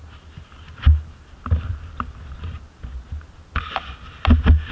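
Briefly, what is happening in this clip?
Irregular low thumps and sharp knocks with rattling clicks, typical of an ATV and its mounted camera jolting over rough ground.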